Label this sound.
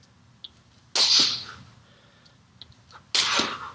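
exercising person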